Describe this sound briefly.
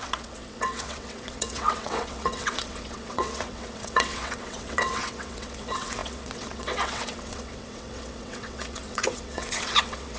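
Batter-coated eggplant and onion chunks being tossed and stirred in a glass bowl with wooden utensils: wet squishing of the thick batter.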